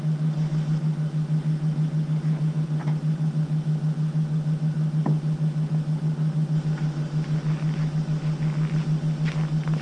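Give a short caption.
Chevy Silverado pickup engine idling steadily on a remote start, warming up in sub-zero cold.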